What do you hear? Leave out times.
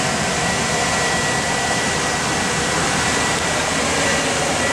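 Steady, loud fan-like rushing noise with a constant high-pitched whine, as from the ventilation and running equipment inside an ambulance patient compartment, with a few brief knocks from cabinets and fittings being handled.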